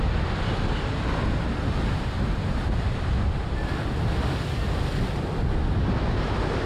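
Heavy ocean surf breaking and washing over shoreline rocks, a steady rushing with wind buffeting the microphone.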